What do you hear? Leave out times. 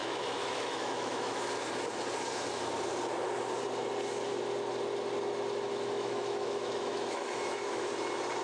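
Forrest Model 230 vertical bandsaw running and cutting through a flat workpiece: a steady sawing noise with a constant hum. The dust collection system is switched off.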